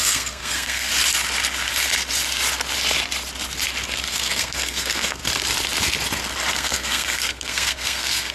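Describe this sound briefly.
Paper bag being crinkled and crumpled without a break: a dense, continuous crinkling full of small sharp crackles.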